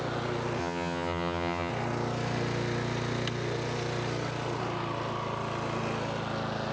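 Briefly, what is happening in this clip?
Hayter 41 auto-drive lawnmower's petrol engine running steadily, just adjusted to about the right speed.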